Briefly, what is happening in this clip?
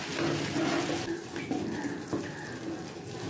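Hilsa fish in a poppy-seed and curd paste sizzling in a frying pan of hot mustard oil.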